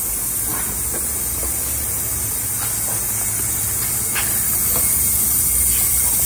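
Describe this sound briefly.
Steady hiss of compressed air escaping from a Can-Am X3's turbo intake plumbing, held at about 20 psi with shop air for a boost leak test: the hiss is the sign of a boost leak. A few faint short squirts from a soapy-water spray bottle sound over it.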